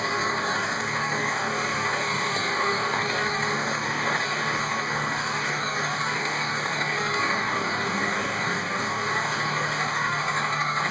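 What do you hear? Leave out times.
Kubota B1700 compact tractor's three-cylinder diesel engine running steadily while it pushes snow with its blade, its pitch shifting slightly now and then.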